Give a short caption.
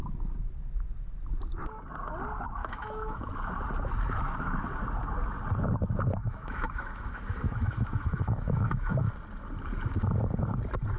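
Underwater water noise heard on a submerged camera: a loud low rumble with gurgling and bubble sweeps, stirred by a diver working the sand.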